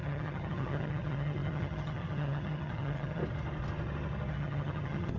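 Boat engine idling steadily. Near the end it gives way abruptly to louder, gusty wind rumble on the microphone.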